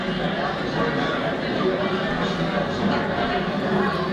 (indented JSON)
{
  "title": "Lázně, Bus Stop",
  "date": "2011-05-18 10:24:00",
  "description": "Its site-specific sound instalation. Sounds of energic big cities inside bus stops and phone booths in small town.\nOriginal sound record of Barcelona by",
  "latitude": "49.47",
  "longitude": "17.11",
  "altitude": "228",
  "timezone": "Europe/Prague"
}